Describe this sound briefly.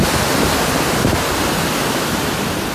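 Surf washing up a sandy beach, a steady even hiss.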